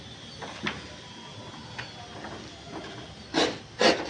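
A large sheet of stiff chart paper rustling and crackling as it is handled, with a few faint ticks and then three short, loud rustles in quick succession near the end.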